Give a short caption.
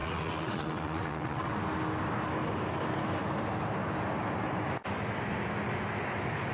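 Steady rush of motorway traffic from below a footbridge: tyre and engine noise of passing cars and vans.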